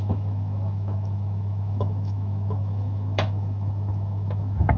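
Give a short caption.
Metal tongs clinking and knocking against an aluminium cooking pot as chicken wings are turned, in a few short clusters over a steady low hum.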